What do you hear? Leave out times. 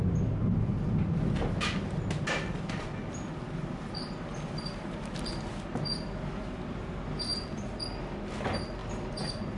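Windmill millstones grinding wheat.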